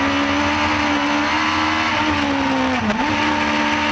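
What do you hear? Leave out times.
Shortcar race car's engine running hard at high revs, heard from the cockpit.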